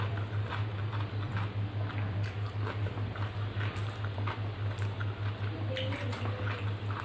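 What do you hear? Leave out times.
Close-miked chewing and wet mouth sounds of rice and dal eaten by hand, with small clicks and squishes of fingers working rice on a steel plate. A steady low hum with a fast, even pulse runs underneath and is the loudest part.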